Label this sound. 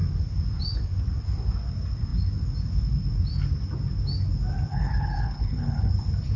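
rooster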